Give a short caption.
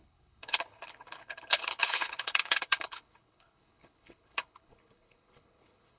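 Wood strips and metal bar clamps clicking and knocking on a wooden workbench as the strips are glued up and clamped.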